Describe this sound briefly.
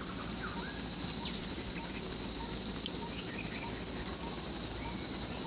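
Steady, high-pitched drone of an insect chorus, with scattered short bird chirps over it. Two sharp clicks stand out.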